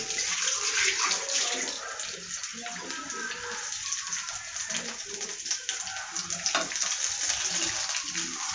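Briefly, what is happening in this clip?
Battered mushroom pakodas deep-frying in hot oil in a kadai: a steady sizzle with fine crackling.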